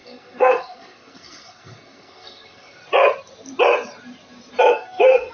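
A dog barking: a single short bark about half a second in, then four more short barks spaced through the second half.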